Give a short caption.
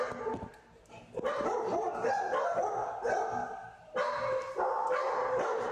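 Dogs in shelter kennels barking in quick succession, almost without a break, with short lulls now and then.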